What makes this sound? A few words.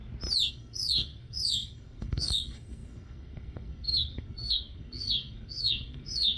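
chick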